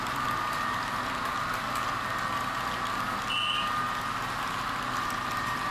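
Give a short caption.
Model freight train running on its track: a steady rolling of metal wheels on the rails with a thin motor whine.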